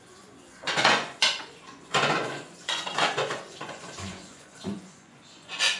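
Kitchen utensils and dishes clinking and clattering, about half a dozen separate knocks and scrapes, as the milk, saffron and rose-water mix is added to the layered biryani.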